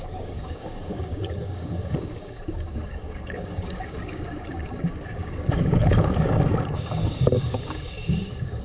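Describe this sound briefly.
Scuba regulator breathing heard underwater.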